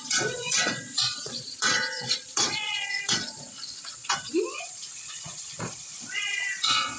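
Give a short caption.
Spoon knocking and clattering against a metal pot of snails in their shells as it is stirred.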